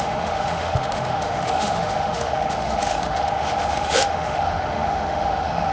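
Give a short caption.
Plastic bag crinkling as a new rubber steering rack boot is unwrapped, over a steady mechanical hum from a running machine.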